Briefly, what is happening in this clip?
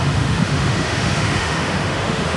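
City street traffic: a steady hum of vehicle engines.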